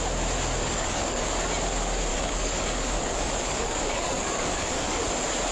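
Steady rushing of a fast-flowing stream fed by a waterfall, running very strong and forceful after heavy rains. A steady high-pitched whine runs above it.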